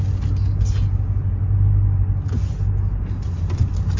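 Car running at low speed, a steady low hum and rumble heard from inside the cabin as it rolls slowly.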